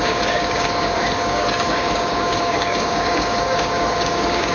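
Antique belt-driven cotton gin running empty: a steady mechanical whir with a continuous whine and an even, rapid ticking.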